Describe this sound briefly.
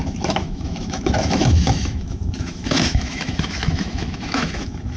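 Small cardboard product boxes being handled and set down on a table: scattered taps, knocks and rustling, with no steady sound.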